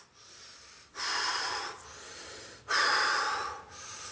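A man breathing heavily: two loud, rough breaths, about a second in and about three seconds in, with quieter breathing between them.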